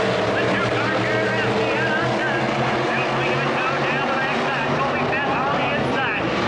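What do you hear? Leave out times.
A pack of IMCA Sport Modified dirt-track race cars running together, their V8 engines overlapping and rising and falling in pitch as the field goes around the track.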